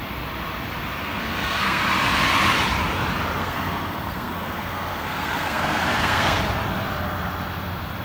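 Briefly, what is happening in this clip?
Two road vehicles passing one after the other, each a swell of tyre and engine noise that rises and fades.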